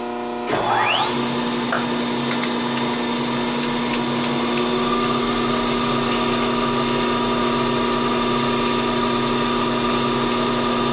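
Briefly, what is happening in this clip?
Milling machine spindle running steadily as an end mill cuts the top off a laser-welded metal butterfly laser diode package. It is a motor whine with several steady tones.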